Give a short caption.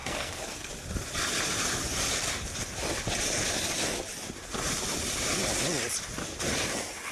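Skis scraping and hissing over packed snow in repeated surges as the skier turns, with wind rumbling on the camera's microphone.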